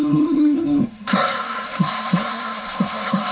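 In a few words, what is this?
chanting voice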